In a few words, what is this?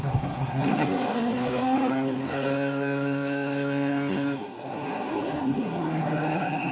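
fire pump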